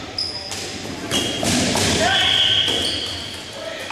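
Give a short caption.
Dodgeball game in a gym: rubber dodgeballs thudding and bouncing off the hardwood floor, sneakers squeaking, and players shouting, all echoing in the large hall.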